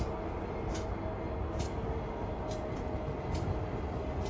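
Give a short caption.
Class 59 diesel-electric locomotive 59206 passing close by with coaches, its two-stroke EMD V16 engine running steadily. The wheels click over rail joints, the clicks coming further apart as it goes.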